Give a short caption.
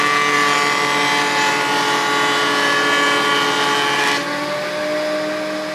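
Electric surface planer (jointer) running with a steady whine while a wooden board is pushed across its cutter block.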